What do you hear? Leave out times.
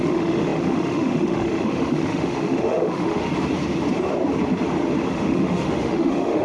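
Passenger train rolling along the track, heard from the rear of the last coach: a steady rumble of wheels on rails with the rattle of the moving coach.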